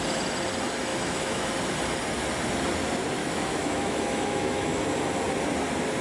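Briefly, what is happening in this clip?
Jet airliner noise on an airport apron: a steady rushing whine holding one tone, without a break.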